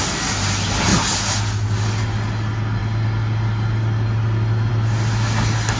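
The blower fan of an inflatable costume runs with a steady low hum and hiss, and the inflated fabric shell rustles as the wearer moves. There is a soft thump about a second in.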